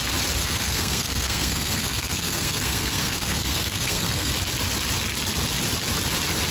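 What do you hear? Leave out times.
Heavy rain with large, thick drops pouring down steadily, a dense even hiss with no letup.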